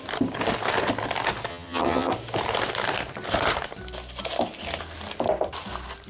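Clear plastic zip-lock bag crinkling and rustling in irregular bursts as it is opened and the sofa-bed feet are pulled out of it.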